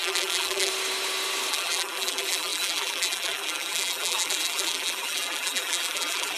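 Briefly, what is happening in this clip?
A compact Bosch table saw and a Milwaukee drill are running together: the drill spins a hinoki blank against the saw blade, shaving it round into a dowel. Steady motor whine over the hiss of cutting.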